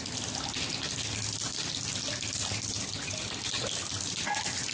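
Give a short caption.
Water splashing and dripping as a fishing magnet on a rope is thrown into a river and hauled back out, water running off the wet rope. Separate splashes stand out.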